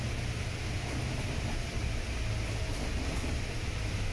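Volvo B9TL double-decker bus on the move: a steady low rumble of its diesel engine and running gear.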